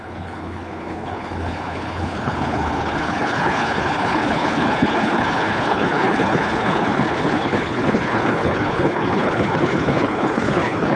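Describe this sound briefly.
Diesel multiple-unit train running slowly past.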